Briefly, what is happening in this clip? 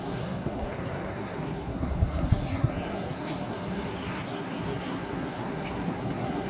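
Wild birds chirping and singing, short calls scattered throughout, over a steady low outdoor background noise.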